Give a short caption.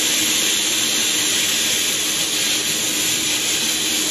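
Sandblasting gun in a blast cabinet, a steady hiss of compressed air and abrasive grit stripping rust off steel parts, over a faint steady low hum.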